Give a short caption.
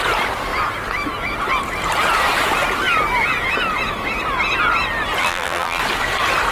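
A flock of birds calling, with many short, overlapping calls over a steady hiss.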